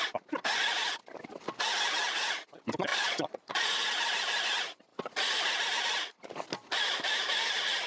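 STIHL MSA 300 battery chainsaw on its full-power setting, cutting through logs in a string of short cuts, each about a second long, with brief gaps between them.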